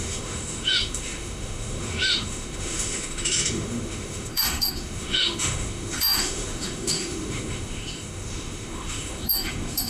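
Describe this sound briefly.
Pet budgerigars calling.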